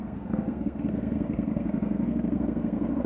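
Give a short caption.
Kawasaki VN900 cruiser's V-twin engine running while riding.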